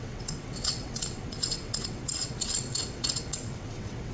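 Quick, irregular clicking and rattling of a stock tube being fitted and twisted into a Recover Glock carbine kit part, about a dozen sharp clicks bunched over a few seconds, then one softer click near the end.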